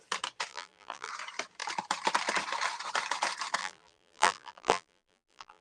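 Stamp being rubbed clean, a dense scrubbing noise lasting about three seconds, with a few clicks before it. Near the end come separate light clicks and taps as a plastic stamp case is handled.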